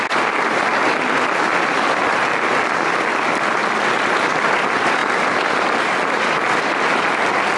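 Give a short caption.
Audience applauding: steady, sustained clapping from a large crowd.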